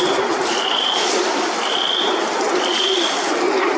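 A small wild animal's short, high, buzzy calls, repeated at an even pace of about one a second, faint over an outdoor background hiss.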